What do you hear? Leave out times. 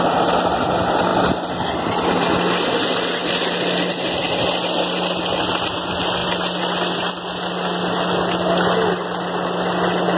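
A steady machine hum over a continuous rush of water pouring from a solar tube well's discharge pipe.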